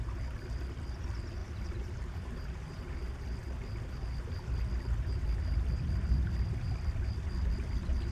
Late afternoon near a creek at a relatively remote small park in the Los Padres National Forest called Frenchman's Flat. Lots of crickets and birds and a few people enjoying the afternoon warmth.